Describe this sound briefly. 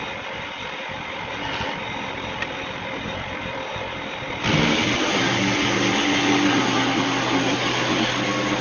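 An engine running.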